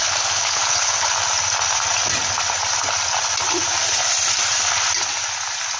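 Chicken and duck pieces sizzling in a hot wok while a metal ladle stirs them, with a few sharp clinks of the ladle against the pan.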